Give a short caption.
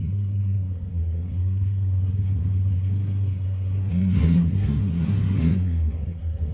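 Straight-piped Ford AU Falcon engine running with a low drone.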